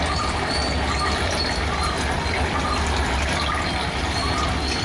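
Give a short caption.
Small homemade tabletop fountain running: water bubbling out of the top spout and trickling and splashing down into a stone-filled basin, steady throughout, with a low steady hum underneath.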